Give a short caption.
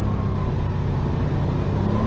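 ATV engine running steadily while riding, with a few brief small rises in pitch as the throttle is opened.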